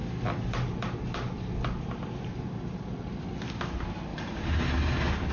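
Vintage AMC electric box fan running: a steady motor hum with a few light clicks, and a gust of its airflow buffeting the microphone about four and a half seconds in.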